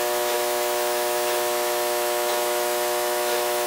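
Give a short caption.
A steady electrical hum with hiss.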